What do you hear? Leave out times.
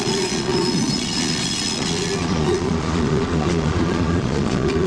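Railway coaches and wagons rolling slowly over the track, with their wheels squealing steadily on the rails under a constant rolling rumble. The squeal shifts in pitch and comes and goes as the cars pass.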